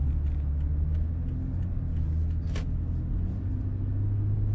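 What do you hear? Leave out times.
Car driving, a steady low rumble of engine and tyres on the road.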